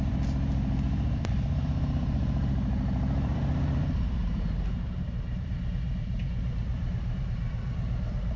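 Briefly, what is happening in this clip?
Harley-Davidson Road King Special's V-twin engine pulling away.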